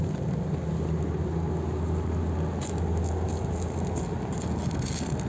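Melted plastic burning in small flames and crackling as a charred stick prods and scrapes through it, with a few sharp clicks about three and five seconds in over a steady low hum.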